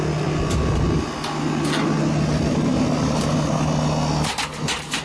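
Rheem heat pump outdoor unit running with a steady hum from its newly replaced condenser fan motor. About four and a half seconds in comes a quick burst of sharp clattering knocks, which the technician takes for ice breaking loose inside the unit and getting slung up.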